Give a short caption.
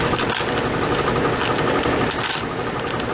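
Plastic 5x5 speed cube being turned fast by hand: a rapid rattling clatter of its layers, with sharper clicks now and then, over steady background noise.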